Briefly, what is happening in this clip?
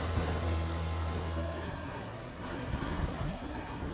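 Ocean surf washing and breaking over rocks along the shore.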